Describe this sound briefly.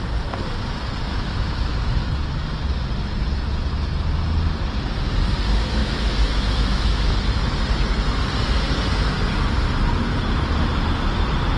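City street traffic.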